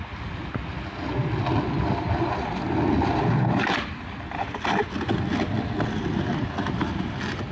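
Skateboard wheels rolling over paving, growing louder as the rider comes in. Then the board works a sloping concrete ledge: a loud clack about three and a half seconds in and another sharp one about a second later, followed by rolling on.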